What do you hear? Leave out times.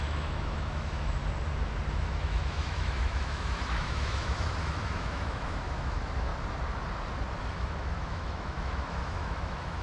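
Steady city traffic.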